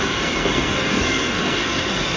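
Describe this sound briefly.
Soviet P36 steam locomotive standing in steam, giving a steady hiss over a faint high hum.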